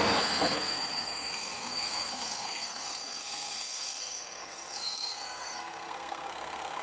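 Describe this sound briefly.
KiHa 40 diesel railcar rolling in over the rails with a few wheel clicks.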